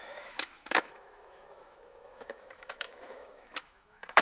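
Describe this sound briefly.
Skateboard wheels rolling on a concrete skatepark, with sharp clacks from the board popping, landing and hitting the ground at intervals.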